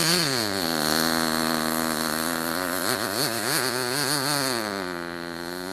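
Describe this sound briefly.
ENYA 19 two-stroke glow engine of a 1/8-scale RC buggy running under throttle, its pitch rising and falling again and again as it revs up and backs off.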